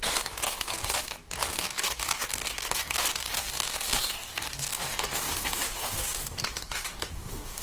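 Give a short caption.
Clear plastic bag crinkling as it is opened and handled, with tiny plastic building bricks (Daiso Petit Block) clattering out onto a table in many small clicks.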